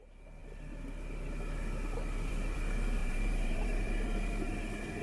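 Low rumbling ambient drone with a few faint steady high tones, fading in over the first two seconds and then holding steady.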